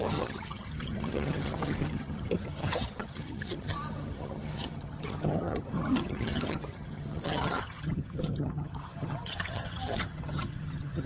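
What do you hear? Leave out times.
A 212cc single-cylinder engine running a motorized kayak under way, with water rushing past the hull.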